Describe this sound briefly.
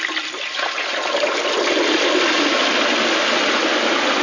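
Peanut oil at about 350 degrees bubbling and sizzling hard as a whole turkey is lowered into the deep-fryer pot.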